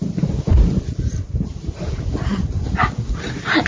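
A dog vocalizing during rough play with a person on a bed, with a low rumbling run of sounds and short whines, and one thump about a second in.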